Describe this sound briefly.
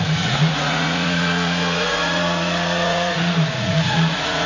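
Yamaha MT-10's crossplane inline-four on its stock exhaust, running under load on a chassis dyno with the rear wheel spinning. Its pitch climbs and drops in steps several times as it is revved.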